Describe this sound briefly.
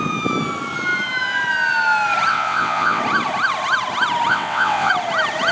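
Fire engine sirens on a convoy passing on a wet road.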